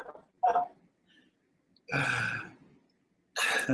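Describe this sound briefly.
A man laughing in short breathy bursts and chuckles.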